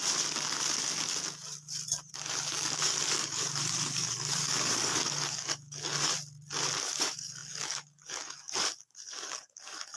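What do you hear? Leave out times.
Plastic packaging crinkling and rustling in irregular bursts as a clear plastic bag and a plastic courier mailer are handled and torn open.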